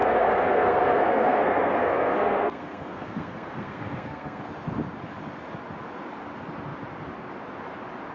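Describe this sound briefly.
Loud jet engine noise from an airliner moving on the airfield.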